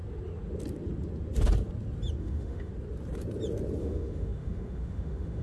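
A steady low outdoor rumble with a short, loud whoosh a little under one and a half seconds in. A few faint, brief, high chirps from small birds come between about one and a half and three and a half seconds in.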